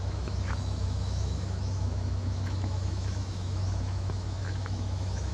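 Light rustling and ticking of macaques' feet and hands on dry leaf litter and dirt. Underneath is a short, high rising chirp repeated about once a second, like an insect, and a steady low hum.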